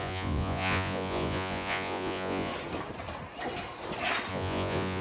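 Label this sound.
assembly machine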